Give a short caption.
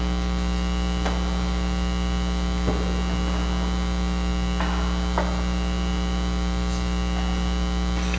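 Steady electrical mains hum, with a few faint, brief clicks scattered through it.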